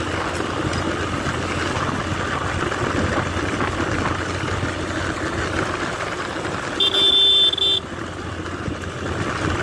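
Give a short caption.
Motorcycle riding along at road speed: steady engine and wind noise.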